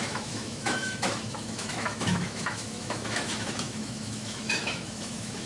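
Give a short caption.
Busy restaurant kitchen during service: frequent clinks and clatter of china plates, pans and cutlery being handled, over a steady low hum.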